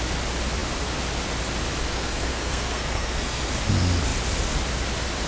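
Steady hiss with a low electrical hum underneath: the recording's background noise. A brief low sound about three and a half seconds in.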